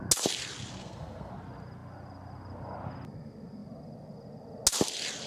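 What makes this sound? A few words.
rifle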